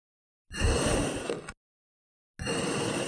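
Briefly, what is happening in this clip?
Knife blade slicing thin layers off a cone of pink kinetic sand.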